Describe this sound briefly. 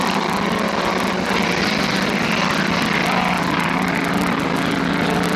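Several autocross racing cars' engines running hard on a dirt track, a continuous engine drone that rises and falls in pitch as the cars accelerate and lift through the corners.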